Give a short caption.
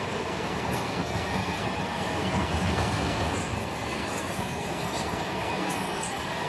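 Electric freight train approaching, its horn giving two short blasts.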